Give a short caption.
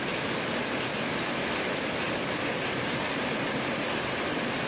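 Steady rain falling, with water streaming and dripping off the edge of a roof eave. The sound is an even, unbroken rush with no separate events.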